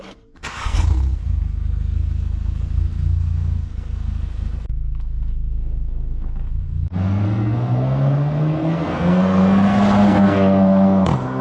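Volkswagen Golf 7 GTI's 2.0-litre four-cylinder turbo petrol engine starting with a brief flare about half a second in, then idling. Near the middle the engine note rises steadily in pitch for about three seconds, drops sharply with a click, and settles to a steady lower note.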